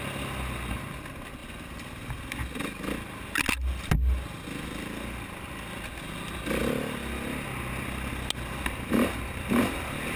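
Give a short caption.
KTM 450 XC-W dirt bike's single-cylinder four-stroke engine revving and easing off over and over, under steady wind and ride noise. Sharp knocks and clatter come through at intervals as the bike jolts over the rough trail.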